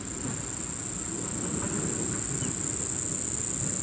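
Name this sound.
insect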